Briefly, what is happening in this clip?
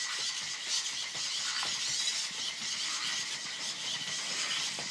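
Dynamixel AX-12 servo motors of a six-legged walking robot whining as the legs move, a faint high whir that wavers with the gait, with a thin steady high tone under it.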